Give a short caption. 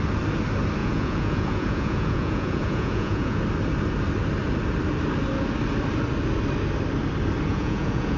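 Diesel engines of several hydraulic excavators running steadily under working load, a continuous loud engine noise with no breaks.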